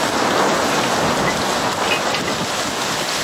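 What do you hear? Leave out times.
Heavy rain pouring down steadily and loudly in a strong thunderstorm.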